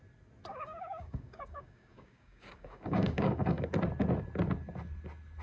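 Siberian cat watching a gecko through a window gives a short wavering chirp about half a second in, then a fast run of sharp clicks for about two seconds, the loudest part.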